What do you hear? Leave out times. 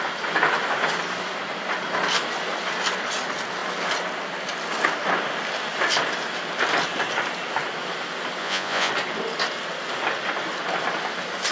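Volvo EC700B LC crawler excavator running with a steady diesel hum while its bucket works in broken limestone, with irregular clanks and the clatter of rock throughout.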